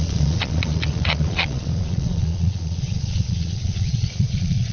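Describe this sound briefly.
A steady low rumble.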